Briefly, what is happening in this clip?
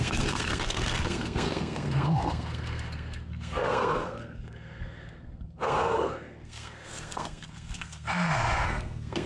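Mountain bike being ridden down a rough dirt woodland trail: the bike rattles and clicks over the ground with steady tyre rumble.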